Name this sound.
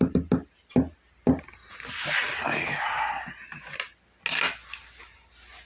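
phone tapping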